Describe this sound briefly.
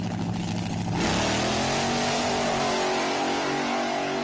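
Supercharged, alcohol-burning big-block Chevrolet engine of a rear-engine dragster idling loudly and steadily on the starting line.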